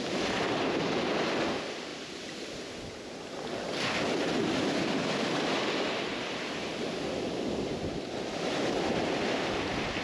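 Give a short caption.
Ocean surf breaking on a beach.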